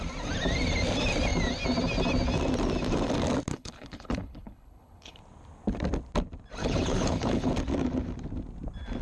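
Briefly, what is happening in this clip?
Traxxas LaTrax SST RC truck driving over pavement, grass and gravel, heard from a camera on its body: the electric motor's whine rises and falls with the throttle over a heavy rumble of tyres and chassis.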